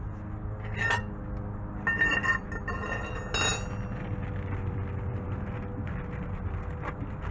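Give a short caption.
Small metal parts clinking: scattered light clicks.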